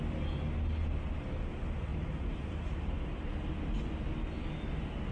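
Steady low engine rumble with a faint hum.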